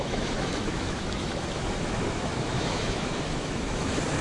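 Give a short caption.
Ocean surf washing and splashing against the rocks below, steady throughout, with wind rumbling on the microphone.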